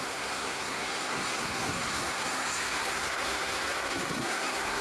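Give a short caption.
Cars passing close on a rain-soaked street, their tyres hissing through the water.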